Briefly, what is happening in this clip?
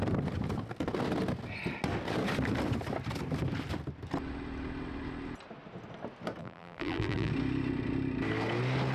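Snowmobile engine running and revving, its pitch rising and falling. It comes in several separate stretches with short breaks between them.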